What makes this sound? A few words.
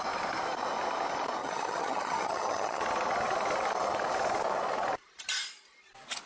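grinder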